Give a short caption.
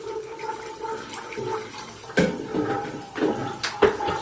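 Water poured from a plastic jug into a pot of frying tomato sauce while a ladle stirs it, the hot sauce hissing and bubbling.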